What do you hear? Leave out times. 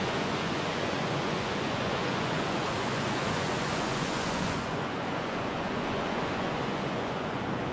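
Waterfall water rushing in a steady, unbroken hiss.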